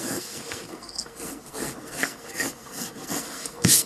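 Graphite pencil scratching on drawing paper in short, irregular strokes, with a louder swish about three and a half seconds in as a hand rubs across the sheet.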